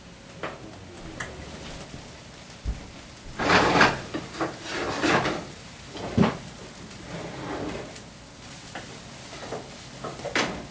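Food sizzling in a frying pan on a gas stove, flaring up loudly in several bursts from about three to five seconds in. A few sharp knocks of pans and utensils are heard among the sizzling.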